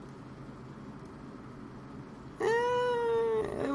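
A cat meowing once, a single drawn-out call of about a second near the end, over a faint steady hum.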